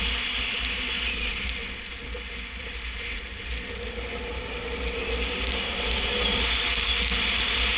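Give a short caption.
Rally car engine running hard under load on a dirt course, its pitch rising and falling as the car accelerates and slows for turns. Tyres on loose dirt, a few clicks of stones against the body, and heavy wind rumble on the microphone run under it.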